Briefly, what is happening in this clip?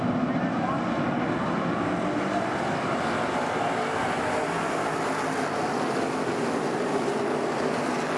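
A pack of dirt-track race cars running at speed, many engines droning at once.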